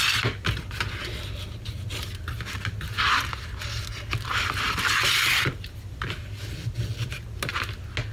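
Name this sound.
paper rubbing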